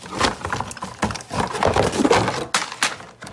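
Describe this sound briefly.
A cardboard toy box and its paper instruction sheet being handled: irregular rustling, scraping and tapping.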